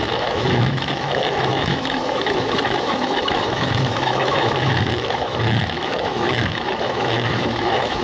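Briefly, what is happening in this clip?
A Plarail battery-powered toy train's small electric motor and gearbox running steadily as its plastic wheels roll along plastic track, heard up close from the camera riding on the train, with a low hum that comes and goes and occasional short clicks.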